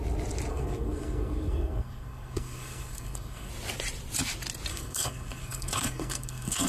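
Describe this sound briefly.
Small metal hand fork digging into and turning over stony garden soil.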